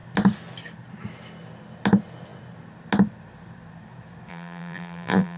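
Computer mouse clicking: four sharp clicks, each a quick press-and-release pair, spaced one to two seconds apart over a faint steady room hum.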